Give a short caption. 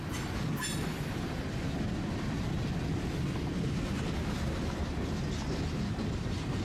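Freight cars rolling past on steel wheels: a steady rumble with clickety-clack as the wheels cross rail joints.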